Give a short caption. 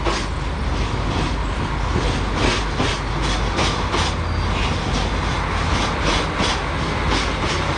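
Container wagons of a long JR Freight train rolling past as it pulls out of the station, their wheels clacking over the rail joints in a steady run of clicks.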